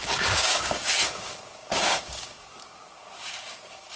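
Rustling and scraping of a fabric knife pouch as a hand moves among the folding knives clipped into it, in a few short bursts during the first two seconds, then quieter.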